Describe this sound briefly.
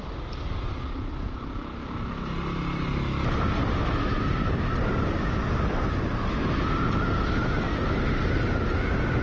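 A road vehicle's engine running steadily with road and wind noise.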